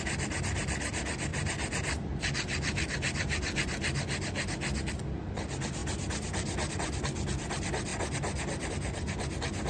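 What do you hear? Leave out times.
Hand nail file rubbed rapidly back and forth across a natural fingernail, a steady fine scratching rasp of many quick short strokes, as the nail is shaped in preparation for gel nails.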